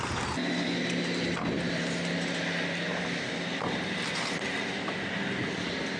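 Steady hum of an idling vehicle engine, starting about half a second in, with a few sharp clicks on top, the loudest about one and a half seconds in and just under four seconds in.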